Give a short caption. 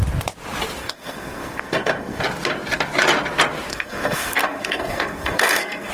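Irregular light clicks and knocks of small objects being handled.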